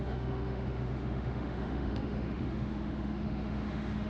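Truck engine idling with a steady low drone.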